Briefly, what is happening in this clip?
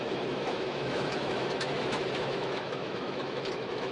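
Inside the cabin of a Subaru Impreza rally car at speed on gravel: the flat-four engine runs hard under a steady engine note. Over it comes a constant rush of tyre and gravel noise, with sharp ticks of stones striking the car a few times.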